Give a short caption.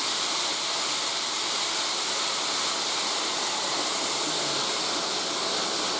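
Steady hiss of steam escaping from SR no 34028 Eddystone, a Bulleid West Country class Pacific steam locomotive, with no exhaust beats.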